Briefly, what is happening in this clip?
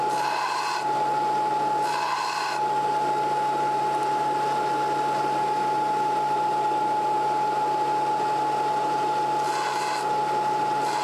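Belt sander running with a steady high whine, and a steel drill bit ground against its abrasive belt in about ten short grinding bursts in three bunches. The bit is being sharpened: its broken end is rolled on the belt to grind the relief off the back of the new cutting edges.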